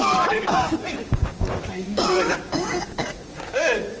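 People's voices in short, strained cries and cough-like outbursts, broken up with pauses, with a few short knocks among them.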